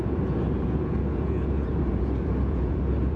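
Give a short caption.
Steady cabin noise of an Airbus A319 in flight: an even, low drone of engines and airflow.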